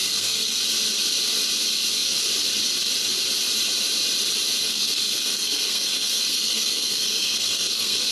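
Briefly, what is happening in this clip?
A steady, even hiss with no clear knocks or clicks.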